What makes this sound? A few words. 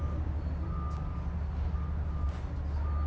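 reversing alarm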